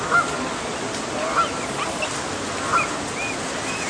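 Juvenile swans (cygnets) giving short, scattered peeping calls, about six brief arched calls spread over a few seconds.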